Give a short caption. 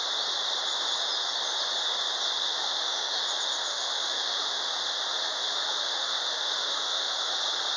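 Steady rushing of a 70 m straight-drop waterfall and the rocky stream below it, an even hiss with a bright high edge. A few faint clicks now and then.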